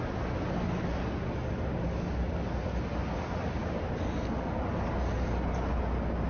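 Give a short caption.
Steady low rumbling background noise of a large hall, with no distinct events.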